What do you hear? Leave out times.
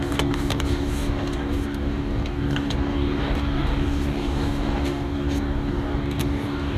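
A boat's engine running steadily with a low, even hum, with scattered sharp clinks of chopsticks and steel tableware over it.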